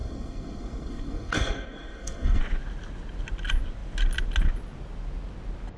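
One rifle shot about a second in, ringing briefly afterwards, followed by a run of sharp metallic clicks and clinks over the next two seconds or so.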